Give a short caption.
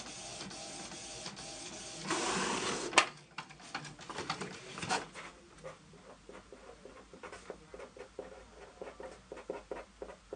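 Canon inkjet printer printing.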